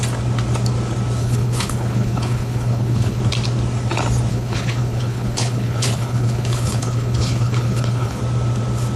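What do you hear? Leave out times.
Trading cards being handled and set down on a tabletop: scattered faint clicks and taps at irregular intervals, over a steady low hum.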